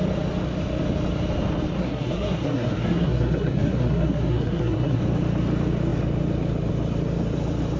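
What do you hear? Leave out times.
Arctic Cat 120 youth snowmobile's small engine running under steady throttle.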